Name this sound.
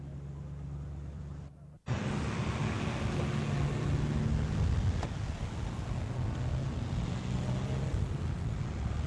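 car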